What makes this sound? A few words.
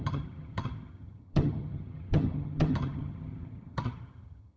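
fireworks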